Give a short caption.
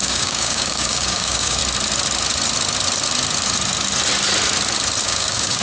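Holden Cruze 1.4-litre Ecotec four-cylinder petrol engine idling steadily, heard close up in the open engine bay.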